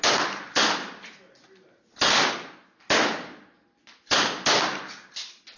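Handgun fired one shot at a time, seven shots at uneven intervals of about half a second to a second and a half, each followed by a fading echo.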